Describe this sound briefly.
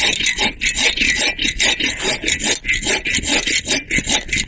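Hand saw with an all-purpose blade cutting through a log in quick, steady back-and-forth strokes.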